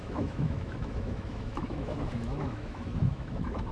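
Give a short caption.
Wind buffeting the microphone on a fishing boat at sea.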